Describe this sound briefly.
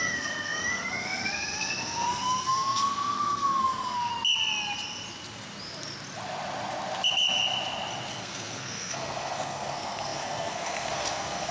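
Police siren in slow wail mode, sweeping down, up and down again in pitch.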